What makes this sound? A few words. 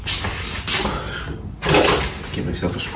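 voice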